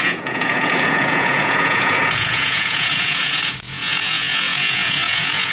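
Many glass marbles rolling and rattling down a wavy wooden marble-run slope, a dense steady clatter. It drops briefly about four seconds in, then resumes as another stream of marbles rolls down and into a toy dump truck's bed.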